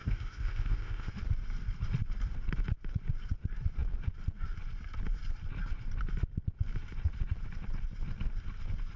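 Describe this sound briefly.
Mountain bike riding over a rough, leaf-covered dirt trail. A constant low rumble is broken by frequent sharp knocks and rattles as the bike goes over roots and rocks.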